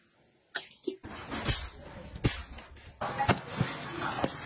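Cardboard shipping box being handled and opened: after a moment of near silence, a few sharp slaps and knocks, then denser scraping and rustling of cardboard near the end.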